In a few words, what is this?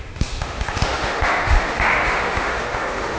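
applause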